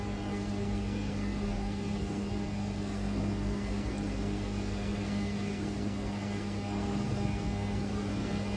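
Steady hum of workshop machinery: an electric motor's low drone under an even hiss, unchanging.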